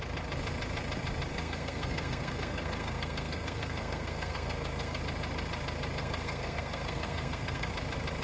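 Outboard motor of a rigid inflatable boat running steadily at low speed, with a fast, even pulsing. The sound fades in at the start.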